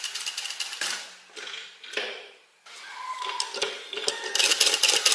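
Sewing machine stitching in short runs, a rapid even clatter of the needle mechanism. One run stops about a second in, and another builds and is loudest near the end.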